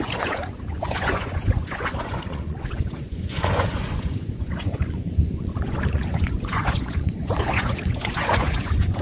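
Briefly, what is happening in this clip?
Shallow lagoon water sloshing and splashing in irregular bursts around wading legs and a cast net being handled, over a steady low rumble of wind on the microphone.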